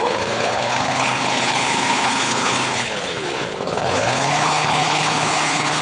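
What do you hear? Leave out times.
Gas-powered brush cutter cutting down tall sun hemp stalks. Its engine revs up to full throttle, holds.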